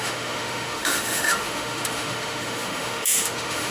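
Small handling sounds of hands working among the wiring and parts inside an old tube radio's metal chassis: a couple of light scrapes about a second in, then one sharper click or rustle a little after three seconds.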